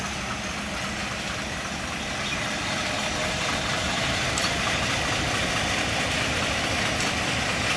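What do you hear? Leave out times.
Pakistan Railways Hitachi diesel locomotive running as it pulls a passenger train away from a station and passes at low speed, its engine giving a steady low hum.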